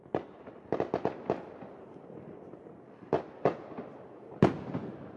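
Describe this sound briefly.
Fireworks going off around town: about a dozen sharp bangs.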